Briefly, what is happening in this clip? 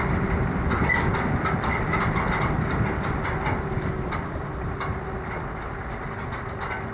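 Small off-road vehicle's engine running steadily as it drives along a rough dirt track, with its metal rack and frame rattling and clattering continually over the bumps.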